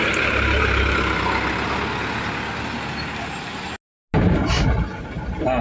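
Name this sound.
truck engine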